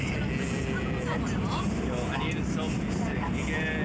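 Subway train running, heard from inside the carriage as a loud, steady low rumble. Voices are heard over it.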